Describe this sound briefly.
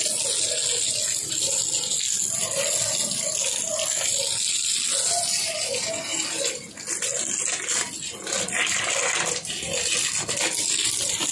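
Water running and splashing.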